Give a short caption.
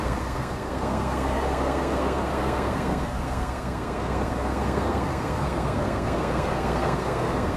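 BMW GS boxer-twin adventure motorcycle riding on a gravel road.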